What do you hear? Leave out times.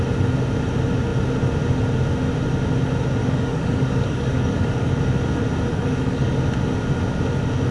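Turboprop airliner's engine and propeller heard from inside the cabin during the approach: a steady, unchanging drone with a low hum and a few constant higher tones over rushing air noise.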